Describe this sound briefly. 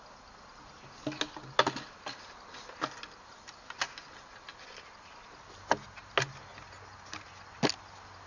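Irregular light knocks and clicks, about a dozen spread unevenly.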